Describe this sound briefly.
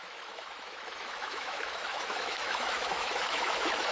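Steady rush of water from a small waterfall spilling and splashing into a pool.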